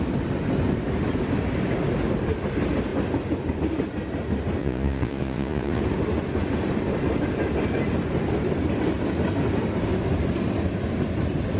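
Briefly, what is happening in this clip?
Freight train of covered hoppers and tank cars rolling steadily past at speed: a continuous rumble of steel wheels on the rails, with clacking from the wheels.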